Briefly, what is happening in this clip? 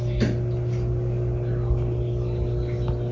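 Steady low hum with a few faint clicks: room tone from a running appliance or motor.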